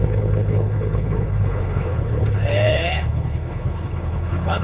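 Mercedes-Benz 608 light truck's diesel engine running steadily while driving, heard from inside the cab.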